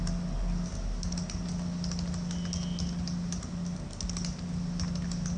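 Keys of a computer keyboard being typed in quick, irregular clicks while a password is entered, over a steady low hum.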